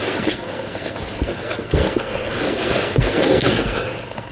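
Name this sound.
handling noise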